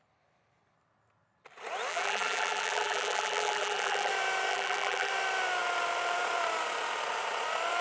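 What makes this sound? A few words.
chainsaw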